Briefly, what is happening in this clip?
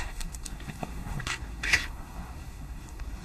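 A person chewing and biting food close to the microphone: many small wet clicks and a few crunches, over a faint steady hum.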